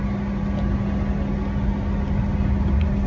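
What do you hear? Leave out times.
Inside the cabin of a Mitsubishi i-MiEV electric car moving off, a steady low hum over a low road rumble that slowly grows louder.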